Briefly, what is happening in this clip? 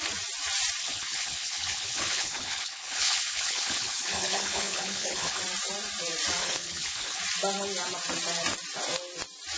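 Red and green bell pepper pieces sizzling in hot oil in a stainless steel frying pan, with a spatula scraping and knocking against the pan as they are stirred.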